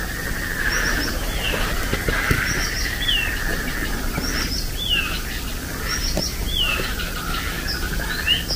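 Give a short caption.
A steady evening chorus of frogs.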